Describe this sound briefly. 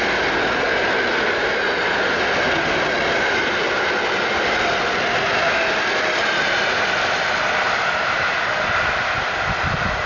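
An EN57 electric multiple unit passing at speed: a steady rumble of wheels on rail, with a whine that slowly falls in pitch.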